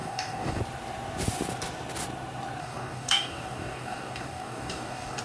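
A spoon clinking and scraping a few times in a bowl of cereal and milk, over a steady background hum.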